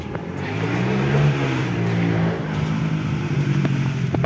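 A motor engine running at a steady pitch, growing louder about half a second in and then holding.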